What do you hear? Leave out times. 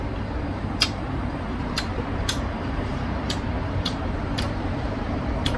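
Crisp chewing of unripe green mango close to the microphone: scattered sharp clicks at an irregular pace over a steady low background hum.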